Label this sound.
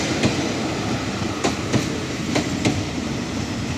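train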